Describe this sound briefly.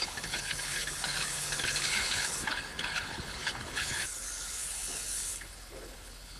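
Clay roof tiles clicking, clattering and scraping against one another as they are laid, over a hiss.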